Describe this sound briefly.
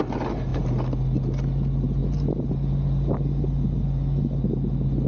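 1999 Chevy Suburban's engine pulling under load while its straight plow blade pushes snow.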